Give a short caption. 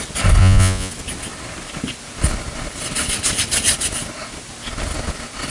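Hands working yeast dough on a floured surface.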